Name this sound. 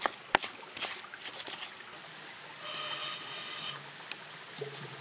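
mortar and pestle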